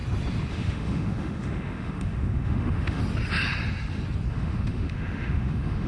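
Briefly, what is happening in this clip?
Wind buffeting the microphone.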